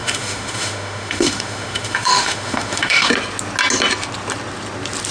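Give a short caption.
Wooden salad servers tossing a red cabbage and rocket salad in an enamel bowl: irregular clacks of wood against the enamel, with a faint steady low hum underneath.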